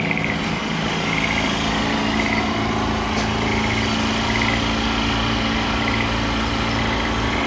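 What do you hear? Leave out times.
Chorus of frogs calling from flooded rice paddies, a steady stream of pulsing calls over a low steady hum.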